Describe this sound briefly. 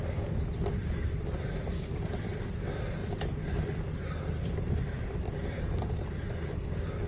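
Wind buffeting the microphone of a GoPro mounted on a moving gravel bike, over the steady low rumble of the tyres rolling on the track, with scattered small clicks and rattles.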